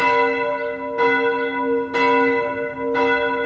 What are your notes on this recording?
Katholische Kirche Sankt Antonius, Geläut 18:00 Uhr, Zoom H4n